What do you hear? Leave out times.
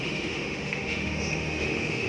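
Background insects.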